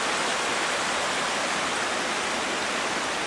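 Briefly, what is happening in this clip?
Steady rushing of the flooded Guadiana river, brown floodwater pouring past rocks and through bushes, with no let-up.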